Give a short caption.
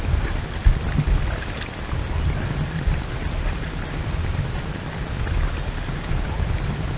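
Sevylor inflatable kayak under way on calm water: a low rumble of wind and water on the GoPro microphone, with faint scattered splashes and drips from paddling.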